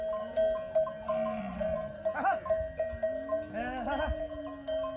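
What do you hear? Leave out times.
Bells on a herd of walking dromedary camels ringing and clanking without a break, with low, bending calls from the camels now and then.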